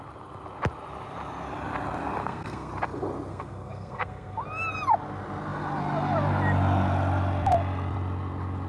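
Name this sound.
traffic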